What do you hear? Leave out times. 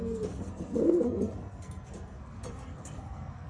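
Domestic pigeons cooing.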